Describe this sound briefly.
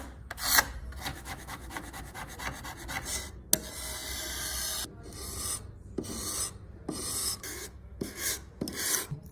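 A few isolated clicks.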